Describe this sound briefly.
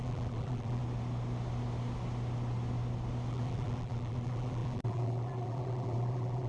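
Fishing boat's engine running steadily at cruising speed, a low drone over a steady rush of wind and water.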